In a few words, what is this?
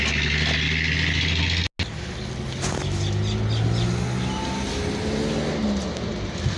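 machine hum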